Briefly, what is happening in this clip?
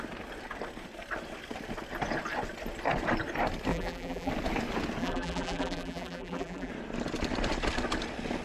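Mountain bike rolling over a rocky trail: tyres crunching on loose stones, with frequent clicks and rattling knocks from the bike as it goes over the rocks.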